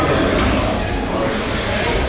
Ram Auction, Shetland Marts, Shetland Islands, UK - Ram Auction, Shetland Wool Week, 2013
This is the sound of rams being auctioned off after the Shetland Flock Book. The Flock Book is when crofters in Shetland bring their rams to the auction house to be judged and shown and entered into the flock book for the breed. This keeps a record of the genetic lines, and promotes the Shetland breed of sheep. After seeing all the available animals, crofters bid on new rams to put to their ewes over the winter, and sell their own best animals to other folks looking to do the same. It's an amazing opportunity to see some really fine examples of Shetland sheep, and the auction has an extraordinary and beautiful rhythm to it. It's also FAST! It's all about figuring out which rams will improve your flock and so the really good ones that have great genes go for a lot of money.